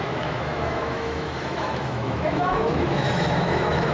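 Two people talking at a table over a steady low background rumble, a little louder in the last second or so.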